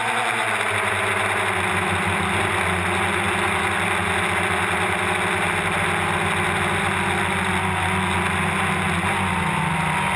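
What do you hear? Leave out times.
DJI Phantom quadcopter's electric motors and propellers whirring, as picked up by the camera on the drone, with the rushing noise of the rotors.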